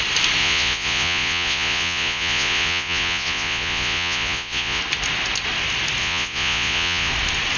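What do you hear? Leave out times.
Heavy rain from a cyclonic storm falling steadily: a dense, even hiss with the sharp ticks of single drops striking close by.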